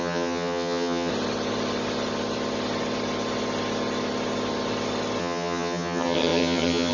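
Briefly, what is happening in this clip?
Doosan DL08 inline-six diesel engine running on a test stand during its first test run after reboring, holding a steady speed.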